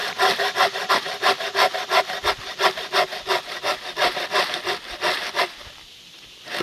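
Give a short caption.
Bow saw cutting crosswise into a log, fast even back-and-forth strokes.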